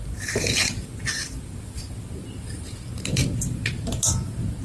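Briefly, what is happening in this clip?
Wet slate pencil being snipped into small pieces with a small hand cutter.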